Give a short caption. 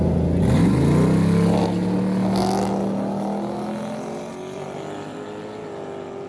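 An old Chevrolet pickup and a Ford Mustang drag racing side by side. The engines are held at high revs on the line.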